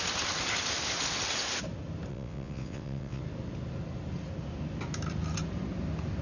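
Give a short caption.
Pressurised hissing from a handheld nozzle aimed at the exposed shaft of a Honda Vario's opened CVT case, in two blasts.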